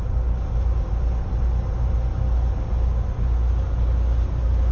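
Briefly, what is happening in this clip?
Steady low rumble of a semi truck cruising at highway speed, engine and tyre noise heard from inside the cab.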